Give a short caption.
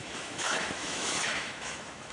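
Metal parts scraping and clinking as a pinion gear and its retainer are slid back into a Ford 9-inch third member housing and the pinion is turned to mesh with the ring gear. Two short scrapes come first.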